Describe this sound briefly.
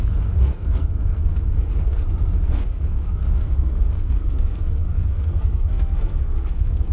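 Airbus A380 cabin noise on final approach: a steady deep rumble, with a faint whine that slides slowly down in pitch.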